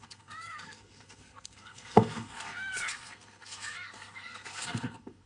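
Newborn kitten mewing: about four thin, high-pitched cries that rise and fall. There is a loud thump about one and a half seconds in and a softer knock near the end.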